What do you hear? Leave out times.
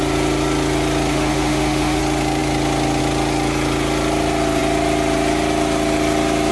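An engine running steadily under light load, its pitch shifting a few times.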